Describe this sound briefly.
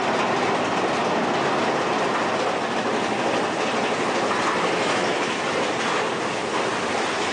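Big Thunder Mountain Railroad mine-train roller coaster running along its track, heard from aboard: a steady, loud clatter and rumble of the wheels on the rails.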